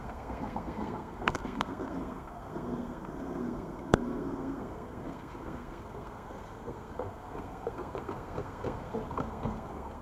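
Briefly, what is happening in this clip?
Keikyu electric commuter trains running on the tracks: a low rumble that slowly fades, with a few sharp clicks and a stretch of rattling from the wheels on the rails.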